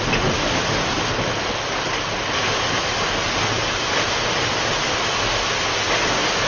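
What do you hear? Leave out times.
Heavy rain pouring steadily onto forest trees.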